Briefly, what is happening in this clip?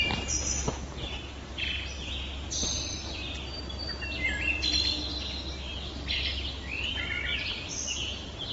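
Wood thrush singing its fluty, varied phrases one after another.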